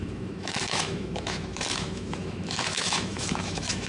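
Paper butter wrapper crinkling in several short bursts as slices of butter are added to a bowl of flour.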